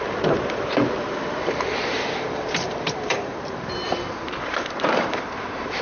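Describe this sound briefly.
Sharp clicks and knocks from an MG3 hatchback's door being opened and handled.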